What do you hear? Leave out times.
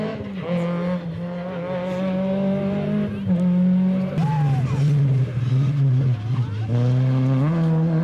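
Rally car engines revving hard through the gears as the cars pass at speed, the pitch climbing with each gear and dropping at every shift, over and over.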